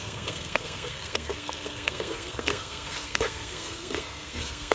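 Brinjal, onion and tomato sizzling in oil in a clay pot as a wooden spatula stirs them, with sharp knocks and scrapes of the spatula against the pot.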